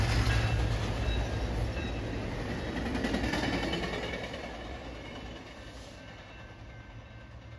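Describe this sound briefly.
Railroad crossing bells ring with rapid, regular strikes while a Metrolink commuter train's diesel locomotive and cars approach and pass through the crossing.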